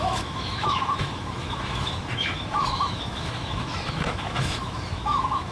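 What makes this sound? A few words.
bird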